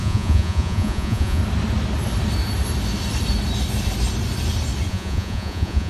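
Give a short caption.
Manifest freight train of tank cars rolling past at a distance: a steady low rumble.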